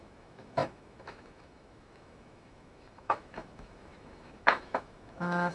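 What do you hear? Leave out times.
Paper and a plastic Fiskars paper trimmer being handled.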